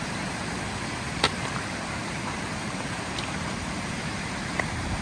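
Steady rush of wind on the microphone, with a few sharp clicks of footsteps on a stony gravel path. The loudest click comes about a second in.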